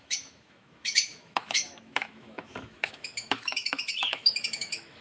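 A metal spoon clinking and scraping against a plastic basin as soft food is scooped out, in a series of sharp irregular clicks. Lovebirds chirp briefly in the background.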